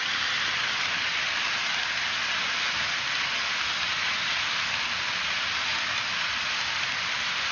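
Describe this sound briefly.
Long HO-scale model freight train of container well cars rolling on roadbed track: the many wheels on the rails make a steady, even rushing noise, much like rain.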